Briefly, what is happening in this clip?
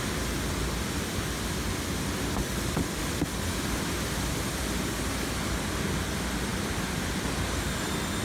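Steady machine and ventilation noise in a pepper packing hall, with conveyor machinery running.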